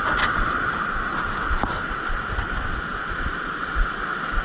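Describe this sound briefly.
Sea surf washing against the rocks, with wind on the microphone.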